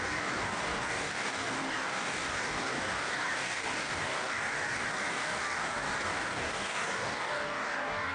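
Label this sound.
car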